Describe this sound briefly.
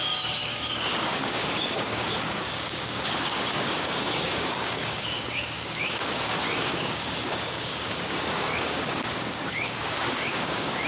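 Outdoor shoreline ambience.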